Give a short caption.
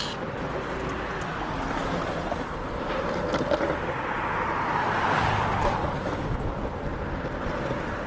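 Longboard wheels rolling over asphalt and paving, a steady rumble with scattered short clicks. Cars pass on the road alongside in slow swells.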